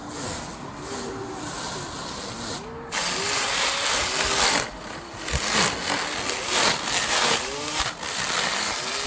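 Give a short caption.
Small handheld string trimmer running.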